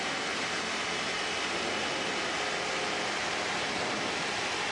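Steady cockpit noise of a Tecnam P92 Eaglet light aircraft in climbing flight: the engine at climb power and the airflow blend into a constant, even rushing hiss.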